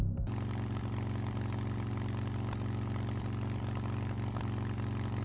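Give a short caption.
Small motorcycle engine running at a steady low speed as the bike rolls in.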